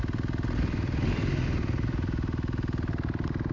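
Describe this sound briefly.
Honda CRF250L dual-sport motorcycle's single-cylinder engine running steadily at low speed, with no revving.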